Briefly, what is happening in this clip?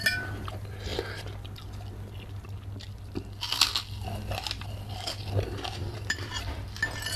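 Close-up eating sounds: a person chewing and crunching food, with a metal spoon clinking against a glass bowl now and then, over a steady low hum.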